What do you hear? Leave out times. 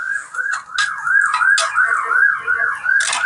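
Emergency vehicle siren.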